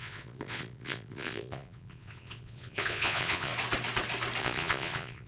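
Clicks and knocks of a plastic powder tub being opened and handled, then a tap running water into a plastic shaker bottle for about two and a half seconds, over a steady low hum.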